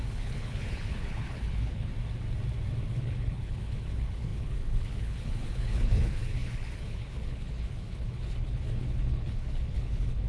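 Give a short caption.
Steady low rumble of a car driving on a rain-soaked highway, heard from inside the cabin, with the hiss of tyres on the wet road.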